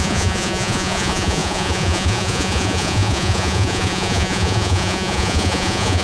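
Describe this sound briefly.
Oliver 77 tractor's six-cylinder engine running steadily under heavy load as it drags a weight-transfer pulling sled.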